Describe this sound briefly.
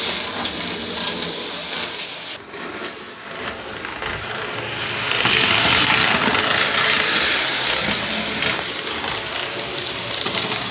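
Model railcar running on the layout track.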